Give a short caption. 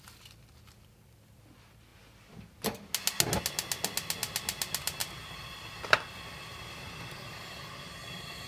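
Gas stove burner lighting.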